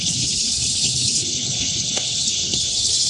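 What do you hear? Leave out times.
Insects calling in summer vegetation.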